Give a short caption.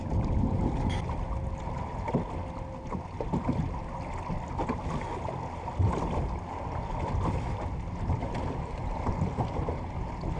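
Small electric-powered dinghy under way: water splashing and lapping against the hull, with wind on the microphone.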